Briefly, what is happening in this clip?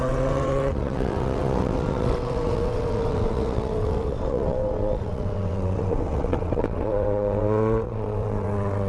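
Yamaha MT-09's inline three-cylinder engine pulling through traffic from the rider's seat.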